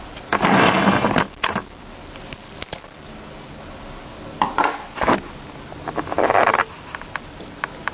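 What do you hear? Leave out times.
Scattered short clinks, knocks and scrapes of small glass jars and kitchen scissors handled on a tabletop, as coleus stems are snipped and set into jars of water.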